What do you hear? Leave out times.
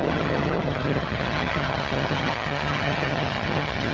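Freight train cars rolling past.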